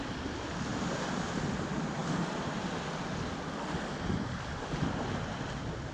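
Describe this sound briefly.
Small waves of the Black Sea lapping and washing up a sandy beach in a steady wash of surf, with wind buffeting the microphone in low gusts.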